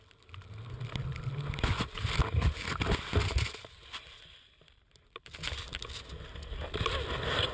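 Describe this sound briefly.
Snowboard riding through deep powder, with the rush of spraying snow and wind on the microphone. It comes in two surges.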